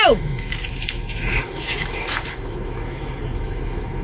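The tail of a shouted "go!", then quiet car-cabin background with a single short click about a second in.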